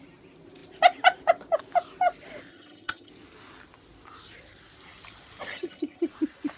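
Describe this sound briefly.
Small dog giving two runs of short, quick yaps while snapping at the spray from a garden hose nozzle.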